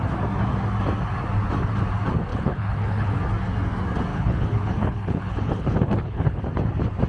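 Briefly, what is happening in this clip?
Auto-rickshaw's small engine running steadily on the move, heard from inside the open cab with road noise.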